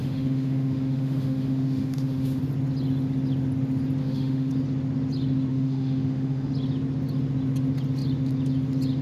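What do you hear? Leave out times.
Steady low hum of an idling engine.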